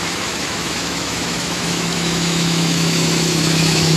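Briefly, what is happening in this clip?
Heavy rain pouring down with a steady hiss.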